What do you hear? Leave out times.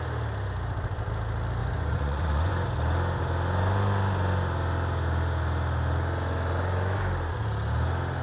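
VW T2 bus engine running steadily with a low hum, its speed wavering slightly now and then.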